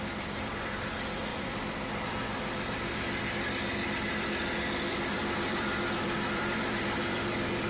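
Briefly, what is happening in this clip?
Diesel freight locomotives approaching, their engines running steadily and growing gradually louder.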